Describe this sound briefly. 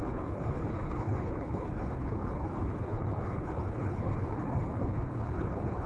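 Steady road noise of a car being driven along an open road: a constant drone of tyres and engine, heard from inside the cabin through a dashcam's microphone.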